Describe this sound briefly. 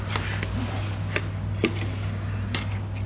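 Light clicks and taps of a Huawei Mate 20's glass back cover and phone body being handled and pressed down on a bench, about seven scattered ticks.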